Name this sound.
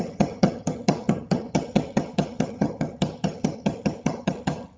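hammer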